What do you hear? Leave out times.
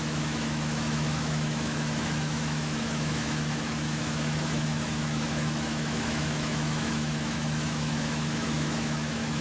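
Falch 300-bar high-pressure water jet hissing steadily as it blasts against a tunnel wall, over a steady low hum.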